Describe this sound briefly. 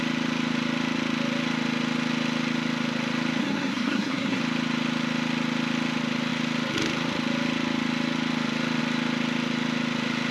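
Small engine of a dynamic cone penetrometer rig's hydraulic power unit running steadily at a constant speed while the hydraulic puller draws a test rod out of the ground.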